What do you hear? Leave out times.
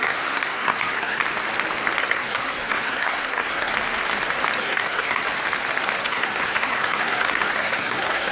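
Audience applauding, a dense, steady clapping that keeps going without a break.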